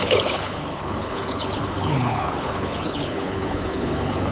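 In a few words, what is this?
motorboat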